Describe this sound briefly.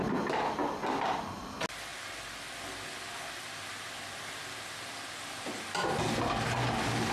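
Chopped garlic sizzling gently in olive oil in a frying pan.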